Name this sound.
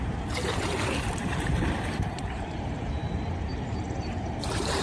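rushing water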